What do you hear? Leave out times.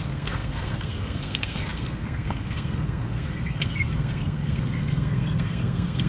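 Outdoor ambience.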